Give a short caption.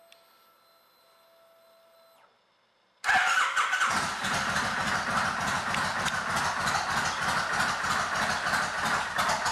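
A 2001 Kawasaki Vulcan 1500 Nomad's V-twin is switched on with a click and a faint electric whine.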